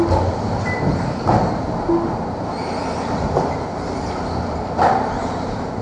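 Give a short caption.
Electric RC buggies racing on an indoor carpet track.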